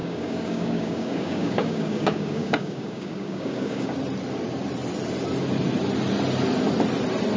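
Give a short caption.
Parts of a disassembled HP 85A toner cartridge being handled.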